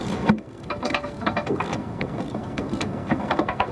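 An irregular run of sharp mechanical clicks and knocks. The sound drops briefly about half a second in, and the clicks come thicker near the end.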